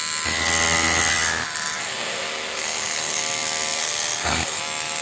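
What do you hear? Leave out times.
Baorun P2 pet hair trimmer buzzing steadily as it trims fur on a dog's paw.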